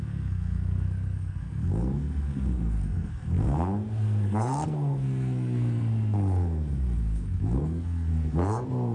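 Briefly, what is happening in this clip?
Mazda CX-7's four-cylinder engine revved repeatedly from idle through a tuned exhaust (factory rear muffler removed, a straight-through resonator and an Akrapovič tip): about ten short blips rising and falling in pitch.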